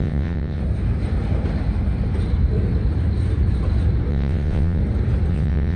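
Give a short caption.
A string of freight gondola cars rolling slowly past on the rails, a steady rumble of wheels on track that grows slightly louder.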